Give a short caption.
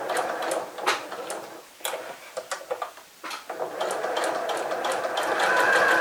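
Electric sewing machine stitching around the outline of a fabric holly leaf, in two steady runs of rapid, even stitching.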